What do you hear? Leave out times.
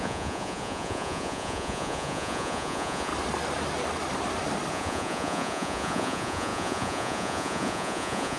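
Fast-flowing mountain creek rushing over rocks.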